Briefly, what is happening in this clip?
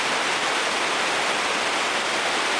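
A steady, even hiss that holds at the same level throughout, with no other distinct sounds.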